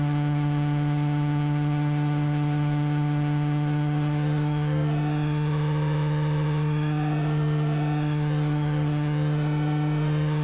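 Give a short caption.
Motorcycle engine running at a steady cruising speed.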